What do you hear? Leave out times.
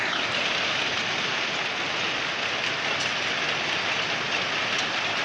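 Plasser ballast cleaning machine working along the track: its diesel engines, excavating chain and conveyors make a loud, steady din of machinery and rattling stone.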